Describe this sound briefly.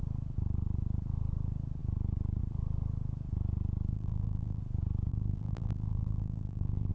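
Domestic cat purring close up.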